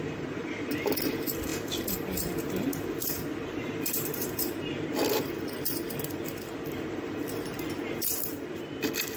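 Light clinks and sharp clicks of small hard objects being handled close by, irregular and scattered through, over a steady low background hum.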